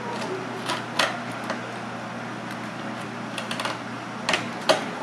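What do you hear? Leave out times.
A kitchen knife knocking on a wooden cutting board as an anglerfish is cut apart: a few sharp knocks in two short clusters.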